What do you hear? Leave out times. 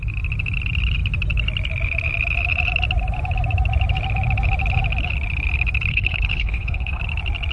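A chorus of boreal chorus frogs calling.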